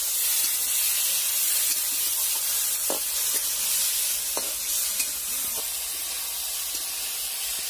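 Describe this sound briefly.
Chicken skin and pieces sizzling in a metal kadai over a wood fire. A flat metal spatula scrapes and knocks against the pan as the food is stirred.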